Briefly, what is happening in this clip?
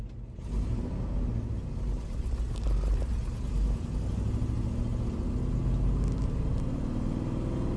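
1969 Ford Mustang's V8 with an RV cam, driven through the gears of a Tremec Magnum six-speed manual, heard from inside the cabin.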